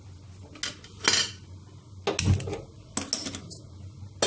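Metal kitchenware clattering: a handful of separate clinks and knocks of pots and utensils, with one heavier knock about halfway through.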